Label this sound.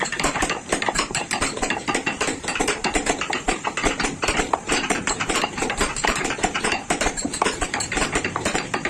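hammer and chisel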